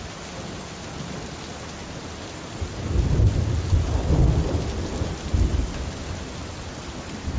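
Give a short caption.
Thunderstorm: steady rain hissing throughout.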